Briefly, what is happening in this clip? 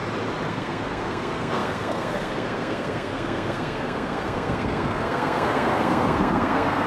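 Busy city street traffic: buses and cars running past in a steady wash of road noise.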